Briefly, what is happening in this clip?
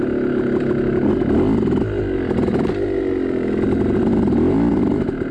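Dirt bike engine heard close from on board, its pitch rising and falling as the throttle is worked along a trail, with short lifts off the throttle.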